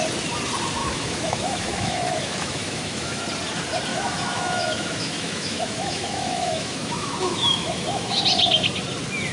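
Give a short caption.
Birds calling in the forest.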